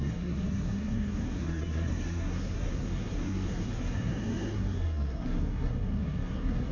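Turbocharged VW Gol's engine heard from inside the cabin, pulling in gear with its pitch rising slowly. About four and a half seconds in, the pitch drops sharply, then holds steady.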